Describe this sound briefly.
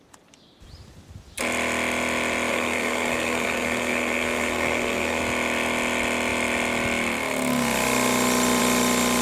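A few faint clicks.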